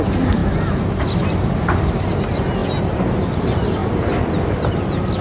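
Many small birds chirping in quick, scattered calls over a steady low rumble.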